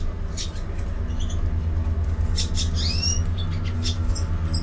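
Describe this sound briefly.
Caged European greenfinches calling.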